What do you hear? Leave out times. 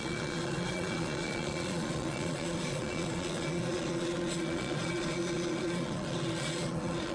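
High-speed rotary grinder with a burr grinding out the ports of a Stihl 461 chainsaw cylinder, a steady high-pitched whine over continuous rasping as the metal is cut away.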